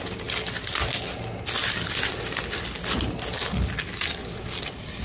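Clear cellophane bag crinkling and crackling irregularly as gloved hands gather its neck and pull the ribbon tight, with a sharp crackle about a second in.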